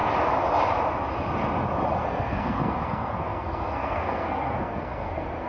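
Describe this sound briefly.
Twin turbofan engines of a rear-engined business jet at takeoff power as it departs, a loud jet roar that fades steadily as the aircraft moves away.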